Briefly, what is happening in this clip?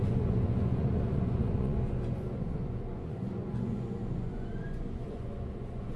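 Mercedes-Benz Citaro 2G Euro 6 city bus engine running under way.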